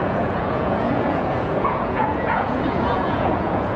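Steady murmur of a ballpark crowd talking in the stands, with a few short, sharp calls standing out about two seconds in.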